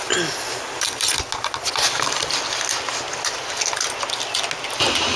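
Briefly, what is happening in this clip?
Small dog chewing a chicken treat: an irregular run of sharp clicks and crunches.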